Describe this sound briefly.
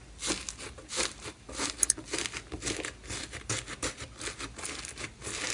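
Clear yellow slime squishing as a wire grid is pressed into it, in several loud squishes. After a short break, green iceberg slime's dried crust crackling and crunching as hands press and knead it, a dense run of crackles.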